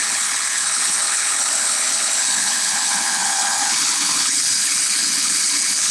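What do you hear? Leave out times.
Power drill with a masonry bit boring into stone: a short blip.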